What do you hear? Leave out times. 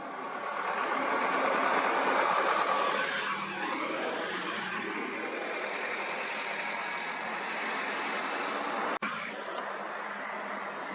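Road traffic passing close by.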